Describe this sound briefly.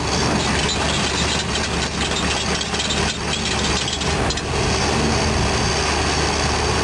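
Caterpillar 320D2 hydraulic excavator's diesel engine running steadily.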